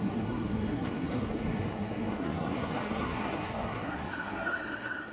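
Tram running, heard from on board: a steady rumble of the moving car, with a high squealing tone for about a second near the end.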